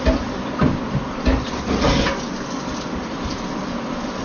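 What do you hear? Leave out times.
A pan of pork sizzling steadily on the stove as it heats toward a boil, with scattered knocks and clinks of kitchenware.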